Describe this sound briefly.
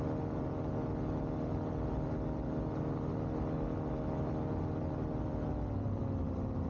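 Paramotor engine and propeller running steadily in flight.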